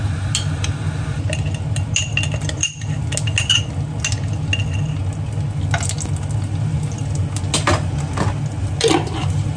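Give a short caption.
Metal spoons clinking and tapping against a nonstick frying pan as gochujang, sugar and garlic are scooped in, over a steady low hum.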